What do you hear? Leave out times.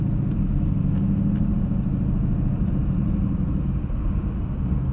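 TVR Griffith's V8 engine running as the car drives along, heard from inside the car over tyre and road rumble. Its note shifts up and down a little with the throttle.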